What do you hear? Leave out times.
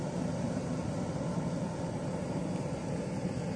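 Hot-spring geyser jetting a tall column of water and steam, a steady rushing noise that holds even throughout.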